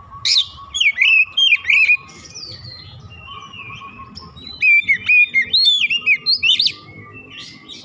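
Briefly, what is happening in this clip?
Oriental magpie-robin singing loudly in rapid runs of varied, high sweeping notes, broken by a few short pauses.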